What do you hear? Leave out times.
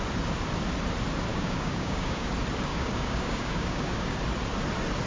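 A waterfall running high after two days of rain: loud, steady rushing of falling water.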